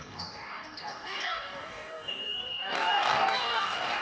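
Basketball dribbling on a gym's hardwood floor with players and spectators shouting. A little past two seconds in, a referee's whistle blows one long steady blast while the crowd noise swells.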